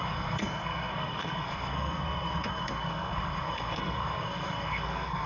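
Steady machinery hum with a faint high whine. Over it, one sharp metallic click about half a second in and several lighter clicks and ticks follow as a small brass fitting with a mesh strainer is unscrewed and handled by hand.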